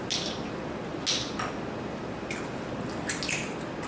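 About half a dozen short, light clicks and taps of small plastic containers being handled: a bottle of rubbing alcohol set down on a tabletop and a small specimen vial being capped.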